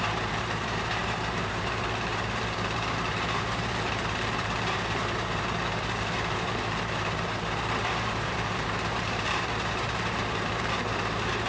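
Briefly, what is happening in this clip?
Powerscreen Chieftain 1700 mobile screening plant running steadily while screening material, its diesel engine giving a constant low hum.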